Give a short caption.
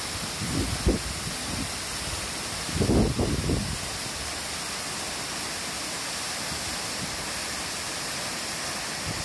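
Wufengqi Waterfall pouring down a rock face onto boulders, heard close up as a steady, loud rush of water.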